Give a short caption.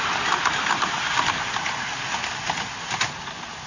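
Miniature steam railway train running away on the track.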